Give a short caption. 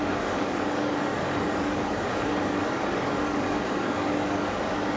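Steady mechanical hum and whir of running machinery, with one constant low drone, from a CNC gear hobbing machine and its electrical cabinet.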